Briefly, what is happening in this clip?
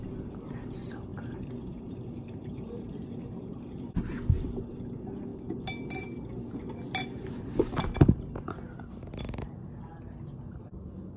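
Sips and small sloshes of kombucha in a glass bottle, drunk from the bottle and through a metal straw, with a few sharp clinks, over a steady low hum.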